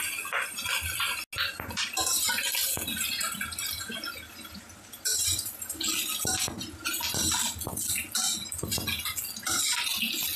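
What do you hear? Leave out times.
Eggplant pieces sizzling as they fry in oil in a stainless steel wok.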